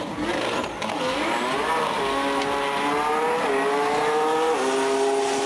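A drag car's engine accelerating hard down the strip, its pitch climbing and dropping back at each gear change, about three shifts, then holding steadier near the end.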